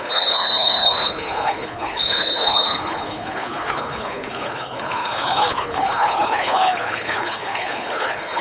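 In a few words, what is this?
whistle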